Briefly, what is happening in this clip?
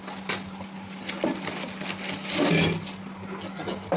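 Cleaver chopping raw duck on a thick wooden chopping block: irregular sharp chops.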